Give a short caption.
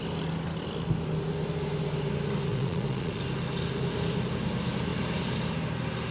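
Large John Deere tractors' six-cylinder diesel engines running under load: a steady drone as one tractor pulls a loaded slurry tanker.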